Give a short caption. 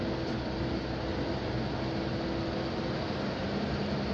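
Steady engine and road noise of a moving vehicle following a bus, with a low engine hum that shifts in pitch now and then.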